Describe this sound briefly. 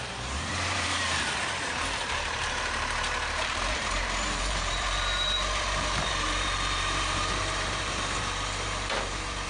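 Dennis Eagle side-loader garbage truck: the diesel engine runs and revs up and down as the hydraulic arm reaches out and lifts a wheelie bin.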